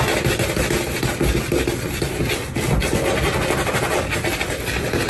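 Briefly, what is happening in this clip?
Simpson Chubby badger-hair shaving brush working soap lather over a bearded face: a soft, continuous bristly rubbing, dotted with small wet clicks.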